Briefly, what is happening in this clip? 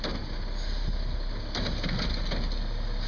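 Recycling truck's diesel engine running while its hydraulic Curotto Can II arm grips two 64-gallon plastic carts at once, lifts and dumps them into the can, and sets them back down.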